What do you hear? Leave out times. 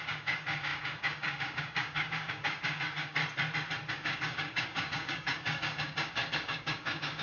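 Steam locomotive 232 working hard inside a tunnel, its exhaust chuffing in a fast, even beat that grows steadily louder as it nears the portal.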